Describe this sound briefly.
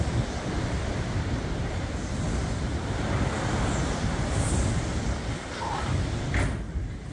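Hurricane wind and heavy rain: a loud, unbroken rush with a low rumble beneath.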